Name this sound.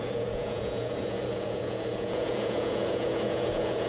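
table saw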